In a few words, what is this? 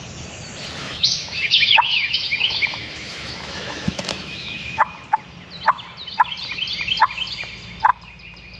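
turkey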